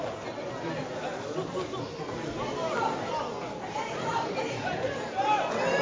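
Indistinct voices calling and chattering across an outdoor football pitch during play.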